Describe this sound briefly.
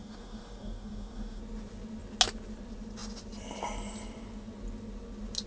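Light clicks and taps of small plastic model-kit parts handled in gloved hands.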